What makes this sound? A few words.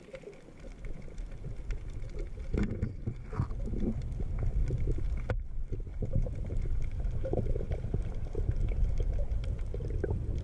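water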